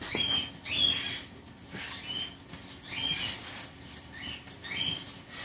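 A small bird chirping repeatedly, short high chirps about once a second, over a faint steady hum.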